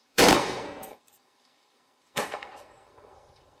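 Two gunshots about two seconds apart, the first louder, each dying away over a second or so.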